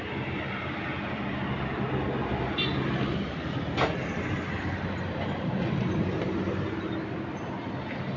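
Steady low mechanical hum over background noise, with a single sharp click about four seconds in.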